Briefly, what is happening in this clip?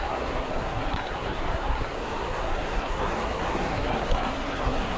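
Ocean surf washing steadily onto a sandy beach, with a low rumble underneath.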